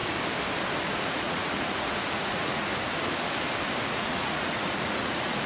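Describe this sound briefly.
River in spate, swollen by autumn rains, rushing in whitewater through a rocky channel and pouring over a small concrete weir: a steady, unbroken rush of water.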